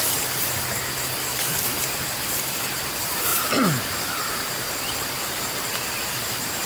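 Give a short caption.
Summer field ambience with a steady high insect drone.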